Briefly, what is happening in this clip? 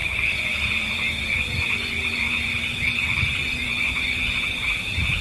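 A steady, high-pitched night chorus of frogs from a wetland.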